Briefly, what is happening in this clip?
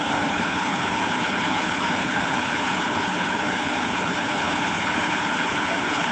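Heavy diesel machinery, an excavator and a mobile crane, running steadily under load while holding up a plant structure.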